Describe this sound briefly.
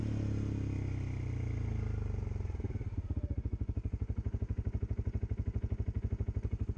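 CFMoto CForce ATV engine running under changing throttle while riding a dirt trail, its pitch stepping up and down.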